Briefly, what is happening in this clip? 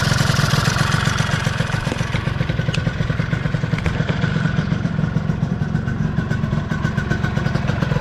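Honda Dio two-stroke scooter engine running on a new aftermarket exhaust pipe, a steady pulsing idle.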